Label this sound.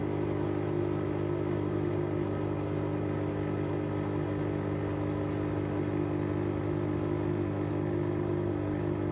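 washing machine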